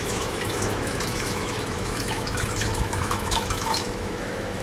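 Water pouring in a steady stream from a stainless-steel saucepan into a kadai.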